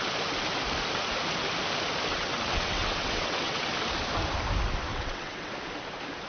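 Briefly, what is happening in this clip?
Mountain stream rushing and splashing over boulders, heard close up as a steady wash of water noise.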